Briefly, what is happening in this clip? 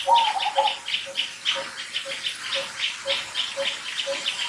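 Outdoor animal ambience. A rapid, even insect-like chirring runs through it.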